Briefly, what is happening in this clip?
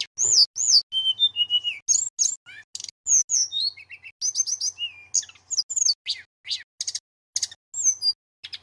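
Male tledekan gunung, a Cyornis blue flycatcher, singing continuously: a fast, varied stream of high whistles, slurred notes and rapid trills with only brief pauses.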